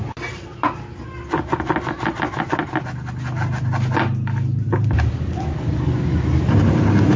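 Kitchen knife chopping garlic cloves on a wooden cutting board: a few single knocks, then a quick run of chops at about six a second, with more chops near the end. A low steady hum rises in the second half.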